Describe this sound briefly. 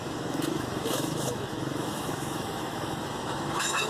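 Roadside street ambience.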